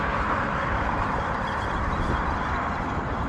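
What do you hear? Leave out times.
Steady road-traffic rumble and wind noise from the bridge.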